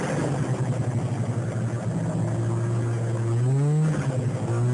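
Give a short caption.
340 cc two-stroke snowmobile engine running under way at a steady pitch. About half a dozen times it revs up and drops straight back as the throttle is blipped.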